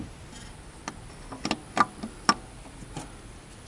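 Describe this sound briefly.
Scattered small metallic clicks and taps as the fuel plate and its screws are handled and fitted on a Bosch P7100 injection pump.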